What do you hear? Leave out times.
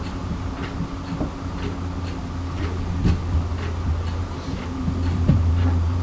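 Two cats play-fighting on carpet.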